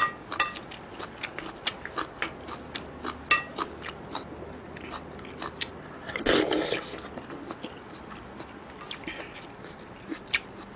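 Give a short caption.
Close-miked eating sounds of abalone curry rice: wet chewing and mouth clicks in quick succession.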